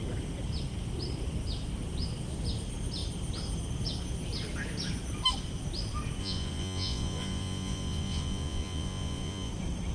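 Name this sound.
bird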